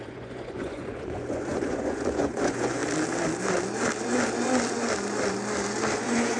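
Countertop blender starting up and running, churning a thick liquid marinade. The motor comes on suddenly, then rises in pitch and grows louder as it gets up to speed.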